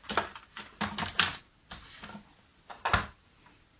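Hard plastic clicks and knocks as the lid and parts of a hand blender's chopper bowl attachment are handled and fitted together, about a dozen sharp clicks in irregular clusters. The blender motor is not running.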